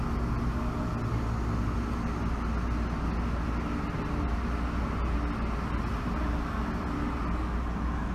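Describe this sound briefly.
Steady running noise inside an MTR East Rail Line Metro-Cammell (MLR) electric train at speed: a low rumble of wheels on rail with the strong hum of its traction motors.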